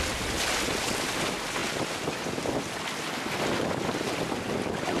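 Wind buffeting the microphone over the rush and splash of choppy water along the hull of a sailing kayak moving fast.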